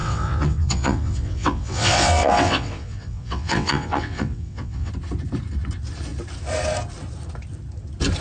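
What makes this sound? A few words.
ratchet wrench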